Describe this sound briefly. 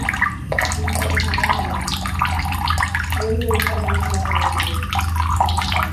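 Steady rush of running water, a nature water sound.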